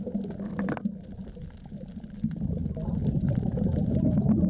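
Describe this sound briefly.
Scuba diver's exhaled bubbles rushing and gurgling from the regulator underwater.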